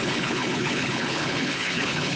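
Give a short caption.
Ice-cold 350 V8, fed by a tunnel ram with two Holley 450 four-barrel carburetors, cold-started after several days unused.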